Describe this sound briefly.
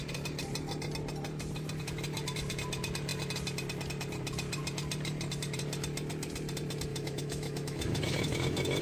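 Romet Motorynka moped's 023 two-stroke single-cylinder engine idling steadily with a fast, even putter.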